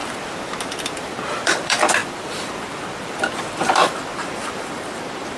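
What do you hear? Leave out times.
A few sharp clicks and taps of small craft pieces and tape being handled on a worktable.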